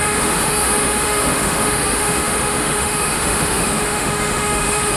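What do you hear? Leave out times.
Wind rushing over the microphone of an onboard camera on an electric RC motor glider.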